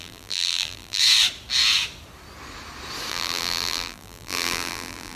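A man breathing hard close to the microphone: quick breaths about half a second apart, then two slower, longer breaths.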